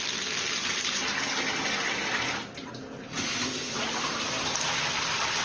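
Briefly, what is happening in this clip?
Water running hard, like a tap or bath filling.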